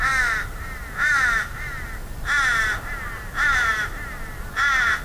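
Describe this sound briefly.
A crow cawing.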